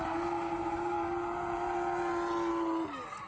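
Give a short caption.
Drift car's engine held at high revs through a drift, over the hiss of tyres spinning and sliding on the asphalt.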